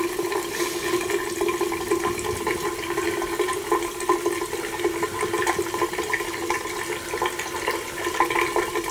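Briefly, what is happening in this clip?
Water running from a bathroom sink tap, with a steady tone in the flow.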